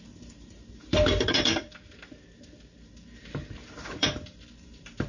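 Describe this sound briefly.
Kitchenware clattering and clinking.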